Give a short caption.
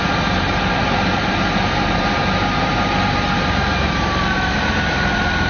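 Wheat thresher running off the PTO shaft of a Fiat 480 tractor, its three-cylinder diesel engine under load. The machine makes a steady heavy rumble with a high mechanical whine, and the whine sags slightly in pitch a few times as bundles of wheat are fed into the drum.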